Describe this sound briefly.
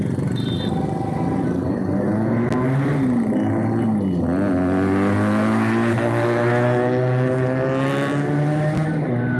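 Motor vehicle engine running loud and revving.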